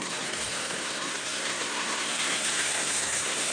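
Steady rushing of running water at a mill's water wheel.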